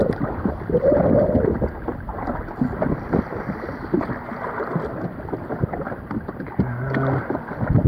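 Wind buffeting the microphone and sea water slapping against a drifting jet ski's hull, in gusts that are louder at the start and near the end.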